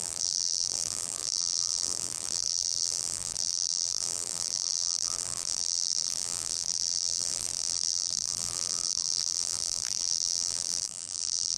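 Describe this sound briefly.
Forest insect chorus.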